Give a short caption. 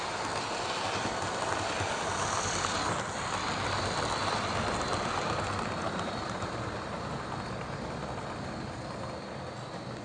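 Model electric trains running on layout track: wheels rumbling and lightly clicking over the rails with a faint motor whine.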